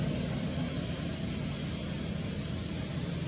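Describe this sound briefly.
Steady, loud, low drone of a running motor-vehicle engine, swelling a little in loudness at times.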